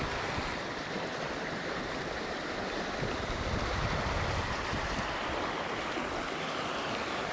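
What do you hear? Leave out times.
Creek water rushing and splashing over a small rock ledge into a pool, a steady rushing sound.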